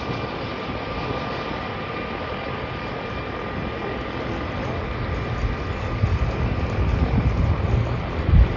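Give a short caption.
De Havilland DHC-3 Otter floatplane taxiing on the water, its engine and propeller running steadily with a constant whine.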